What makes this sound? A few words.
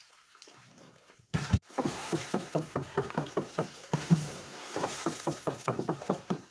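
paddle splashing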